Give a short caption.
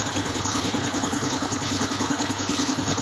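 Pressure washer at work: a steady motor hum under the hiss of the water jet rinsing foam off a motorcycle.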